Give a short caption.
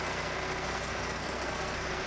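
International DT466 inline-six diesel engine of a 1988 International S1900 truck idling steadily.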